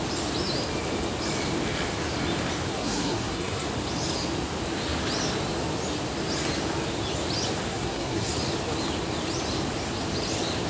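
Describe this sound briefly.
Steady outdoor background noise with a faint low hum, and many short, high bird chirps scattered throughout.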